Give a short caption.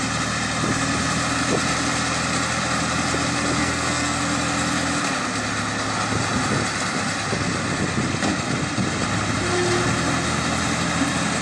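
Compact tractor engine running steadily while towing a working mini round hay baler.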